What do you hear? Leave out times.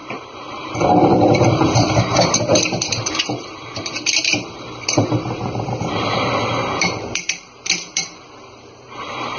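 Small round hard-coated candies rattling and pouring between two clear cups, with clicks of the cups against a stainless steel sink.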